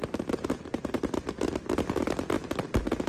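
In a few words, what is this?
fireworks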